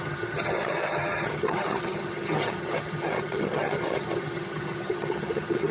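Quail eggs being pushed by hand into a wire mesh incubator tray: light clicks and scrapes of the shells against the metal wire, with a burst of rustling about a second in. A steady faint hum runs underneath.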